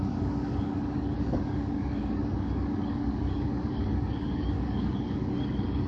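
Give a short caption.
Heavy vehicle engine running steadily at the scene, a steady hum with overtones over low rumbling noise.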